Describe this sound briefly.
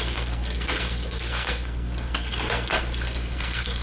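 Hands unwrapping a sealed trading-card box: cellophane crinkling, with cardboard and paper pack wrappers being torn open, in a run of short sharp crackles and rips over a steady low hum.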